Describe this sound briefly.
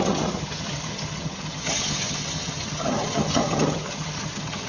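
Salmon steaks sizzling on a gas grill's grates over open flame.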